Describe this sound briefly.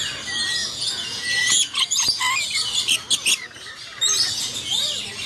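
Rainbow lorikeets chirping and squawking, a busy stream of short, high calls, with brief wing flutters as birds flap and land on an arm to feed from a nectar cup.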